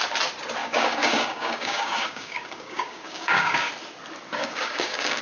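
Hands rummaging in a cardboard box, with small rustles and clicks of cardboard and bagged cables being handled, and one sharp knock about three seconds in.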